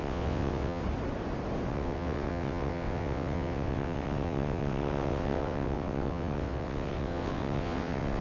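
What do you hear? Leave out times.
Sea surf.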